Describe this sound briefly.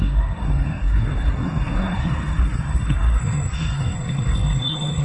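Birds calling: many short chirps and whistled notes from several birds.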